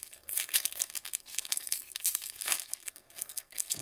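Foil booster-pack wrapper crinkling in quick, irregular rustles as it is handled.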